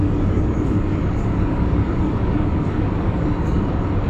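MTR M-Train electric multiple unit running at speed, heard from inside the carriage by the door: a steady rolling rumble with a low hum.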